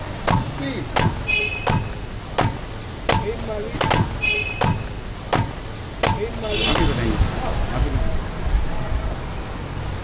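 A cooked paratha being beaten by hand in a black iron pan: about ten sharp, loud slaps, roughly one every 0.7 s, stopping about seven seconds in. The beating crushes the flatbread to loosen its layers, as in Kolkata's pitai (beaten) paratha.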